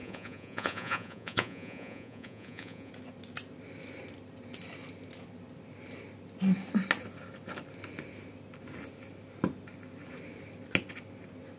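Scattered light clicks and taps of a soldering iron and its small wire stand being handled on a tabletop, with a few sharper clicks near the middle and near the end.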